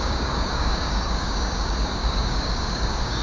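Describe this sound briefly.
Steady outdoor ambience: a low rumble like distant traffic or wind, a constant high hiss, and a few brief high chirps scattered through it.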